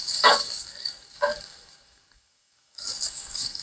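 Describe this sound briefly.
Metal tongs clicking and scraping against a cast iron grill grate as sausages are turned, a handful of separate clicks, with a sizzling hiss from the sausages in between.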